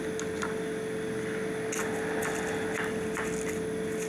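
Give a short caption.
Steady room hum with one held tone throughout.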